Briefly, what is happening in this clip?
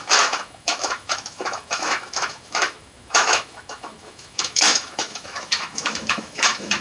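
Off-camera rummaging: irregular clicks, knocks and rustles of objects being handled and moved.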